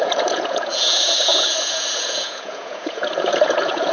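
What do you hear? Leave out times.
A diver breathing underwater.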